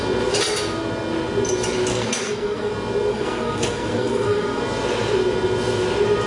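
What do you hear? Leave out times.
Scattered metallic clinks and knocks of steel tools and socket head cap screws against the press's bronze L-jib and steel slide as the jib is refitted by hand, over a steady hum.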